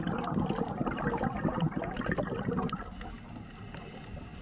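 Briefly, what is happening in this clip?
Scuba regulator exhaust bubbles gurgling underwater in several long bursts, with quieter breaks between them.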